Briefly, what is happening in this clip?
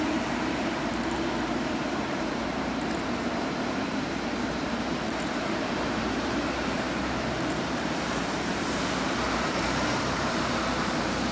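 Rubber-tyred automated metro trains running on an elevated guideway, over a steady hiss of traffic on the wet road below.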